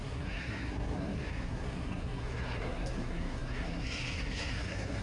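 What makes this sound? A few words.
birds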